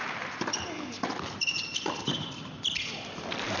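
Tennis ball struck back and forth in a quick doubles exchange: a few sharp pops of racket on ball, roughly half a second apart. A high shoe squeak on the hard court falls in the middle.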